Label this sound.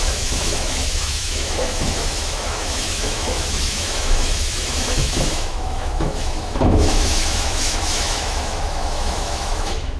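water hose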